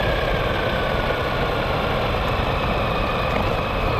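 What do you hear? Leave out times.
RC car's motor whining, its pitch repeatedly rising and falling as the car speeds up and slows, over a steady rumble of the wheels rolling on pavement. Heard up close from a camera mounted on the car.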